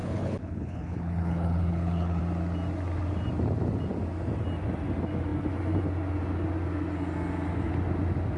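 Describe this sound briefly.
Kubota crawler combine harvester running steadily under load while cutting ripe rice: a constant engine hum with the noise of the cutting header and threshing machinery over it.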